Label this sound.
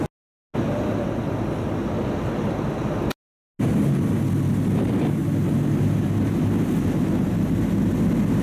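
ferry engine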